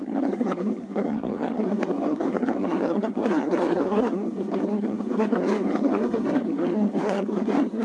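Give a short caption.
Gale-force wind buffeting the microphone of a rifle-mounted thermal scope, a steady rushing noise.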